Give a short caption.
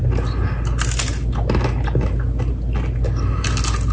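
A person biting and chewing crisp tortilla chips topped with melted cheese.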